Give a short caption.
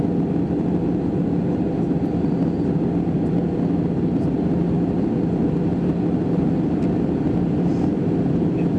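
Cabin noise of an Airbus A320-214 in flight, heard from a seat over the wing: a loud, steady drone of airflow and its CFM56-5B engines, with a low hum running through it. The aircraft is descending toward landing.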